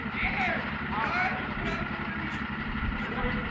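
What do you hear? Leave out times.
Diesel engine of a MAN TLF 20/40 fire engine running as the truck moves slowly off.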